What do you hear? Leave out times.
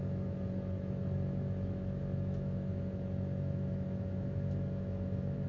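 Boeing 777-200's Rolls-Royce Trent engines heard inside the passenger cabin in flight.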